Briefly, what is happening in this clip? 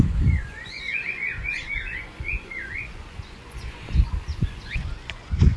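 A songbird singing outdoors.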